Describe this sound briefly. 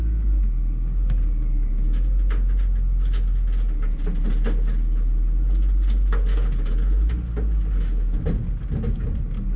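Wheel loader's diesel engine running, heard from inside the cab.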